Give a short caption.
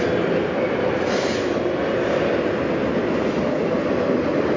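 Freight train of autorack cars rolling past at close range: a steady, loud rumble of steel wheels on the rails, broken now and then by short sharp clanks.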